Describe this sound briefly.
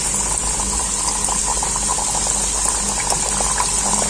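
Thekua dough frying in a pan of hot oil.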